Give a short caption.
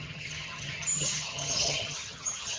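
Small birds chirping in many short, high calls that keep coming, at a low level.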